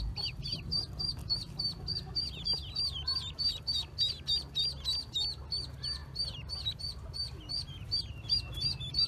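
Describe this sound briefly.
Newly hatched ducklings peeping.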